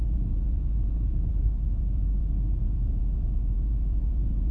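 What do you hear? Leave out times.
Steady low rumble of a motorglider in operation, engine and airflow noise as heard on board.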